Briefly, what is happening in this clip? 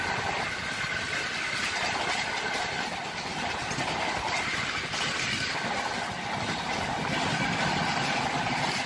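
Steady, loud running noise of a moving Indian passenger train, heard from the open side of a coach.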